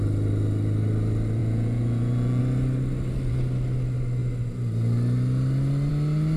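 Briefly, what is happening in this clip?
A 1980 Yamaha XS1100 Special's air-cooled inline-four engine running on the road, heard from the riding seat with wind noise. It holds a steady cruise.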